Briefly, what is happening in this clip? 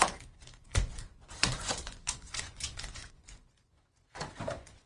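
Packaging of a trading-card hobby box being torn open and crinkled: the box's wrapping and foil card packs ripping and rustling in irregular crackles, with a few sharper snaps and knocks.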